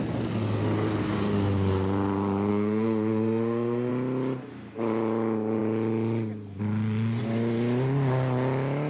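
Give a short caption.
Renault Clio Sport rally car's four-cylinder petrol engine revving hard as it drives the stage, its pitch climbing and falling again and again with gear changes.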